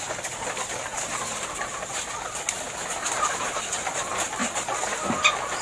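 A large flock of caged laying hens clucking and murmuring together, with a few scattered sharp clicks.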